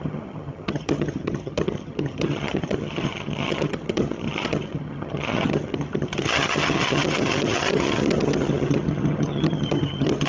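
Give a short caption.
222-shot combination fireworks cake (Russkaya Pirotekhnika RS9236 'VecherInochka', 0.8" to 1.5" tubes) firing in rapid succession: a dense run of sharp launch pops and bursts.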